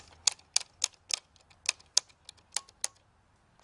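About ten sharp clicks and taps from hands handling a Hickok Model 270 function generator's metal chassis and case parts, fairly quick in the first second and a half, then sparser.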